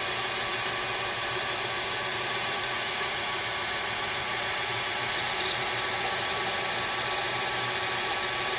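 Lathe running with a steady hum while a hand-held diamond-coated disc grinds the face of a spinning tungsten carbide cutter with a high hiss, sharpening it. The grinding hiss stops for about two seconds when the disc is lifted off about two and a half seconds in, then resumes.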